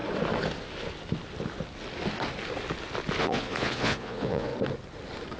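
Bubble wrap and cardboard packing rustling and crinkling, with scattered light clicks and knocks, as a wrapped hydraulic ram and its rubber hose are pulled up out of the box.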